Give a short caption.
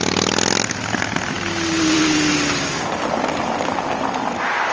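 City street traffic: a steady wash of road noise with cars driving past.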